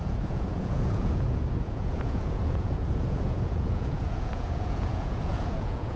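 Steady wind rumbling and buffeting across an action camera's microphone during a downhill ski run, with the hiss of skis sliding over snow underneath.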